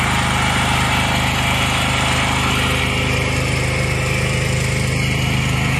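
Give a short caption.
Riding lawn mower's small engine idling steadily.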